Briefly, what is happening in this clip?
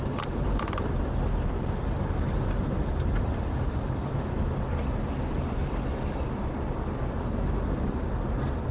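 Car driving: a steady low rumble of engine and road noise, with a few brief clicks or knocks.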